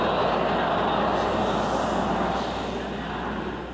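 Many voices of a congregation speaking together, blurred by the church's reverberation into a steady murmur that swells at first and slowly fades.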